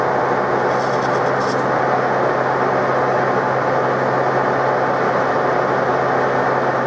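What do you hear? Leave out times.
TOS SN63B lathe taking a heavy roughing cut on a metal wheel hub with a carbide insert, at 500 rpm and 0.22 mm per revolution: the spindle and gearbox hum under the steady scraping of the cut.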